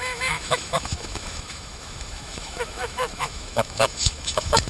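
White domestic geese honking in short calls, several in quick succession. A run of sharp clicks follows, one of them loud, near the end.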